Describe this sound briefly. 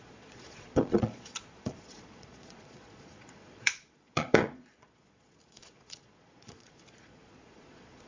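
Scattered sharp clicks and rustles of hands working jute twine at a craft table.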